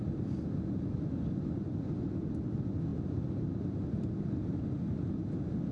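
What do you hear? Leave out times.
Steady low rumble of engines and rushing air inside the cabin of a Boeing 767-300ER descending toward landing, even and unchanging throughout.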